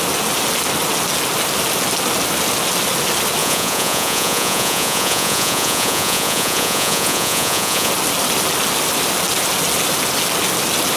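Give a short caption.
Steady rain falling, an even hiss with scattered ticks of individual drops.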